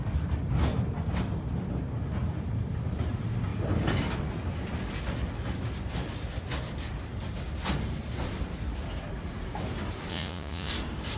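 Freight train of sliding-wall covered wagons passing at close range: a steady low rumble of wheels on the rails, with irregular knocks and clatter from the wagons and running gear.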